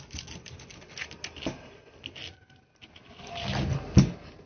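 Handling noise from the plastic parts of a Lorenzetti Top Jet electric shower being picked up and moved about: scattered light clicks and knocks, with one louder knock about four seconds in.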